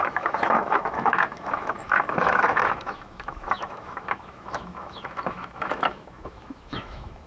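A door being shut and fastened: irregular rattling and clanking for about four seconds, then a few scattered clicks as it settles.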